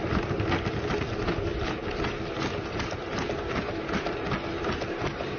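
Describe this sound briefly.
A team of Boston Dynamics Spot quadruped robots walking together, their feet tapping and clattering on pavement in a fast, uneven patter over a steady mechanical hum.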